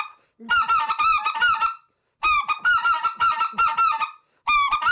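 RedBone short-reed goose call (spec call) blown by mouth, giving quick runs of goose honks and clucks in imitation of geese. Each note breaks between a lower and a higher pitch, and the runs come about every two seconds with short pauses between them.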